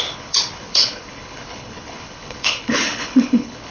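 Close-up eating noises: three sharp mouth clicks in the first second, another about two and a half seconds in, then a few faint soft chewing sounds.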